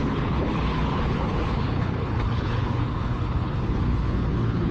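Motorcycle engine running steadily while riding, with road noise. A man's voice calls out near the end.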